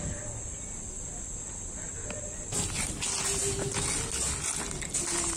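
Dry leaf litter crackling and rustling as a freshly hooked kendai (carp) is landed and grabbed on the bank, over a steady high insect drone. The crackling starts about halfway in and goes on in quick irregular bursts.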